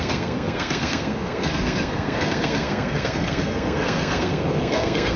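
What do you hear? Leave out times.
Loaded rock train's freight cars rolling directly over the microphone between the rails: a loud, steady rumble with rapid repeated clacks from the wheels on the rails.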